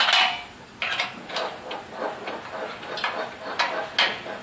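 A dozen or so irregular short metallic clicks and scrapes of pliers working on a steel curtain-bracket part, the loudest right at the start.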